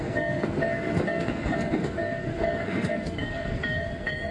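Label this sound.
level crossing, train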